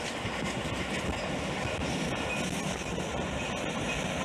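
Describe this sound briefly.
A train running at speed, heard from aboard: a steady rumble with the clickety-clack of wheels going over the rails.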